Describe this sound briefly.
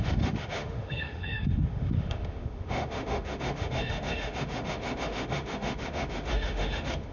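A coarse diamond hone rasps back and forth over the steel front sight of a flintlock rifle, smoothing out the file marks left from filing the sight down.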